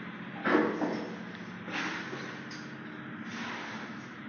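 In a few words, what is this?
speech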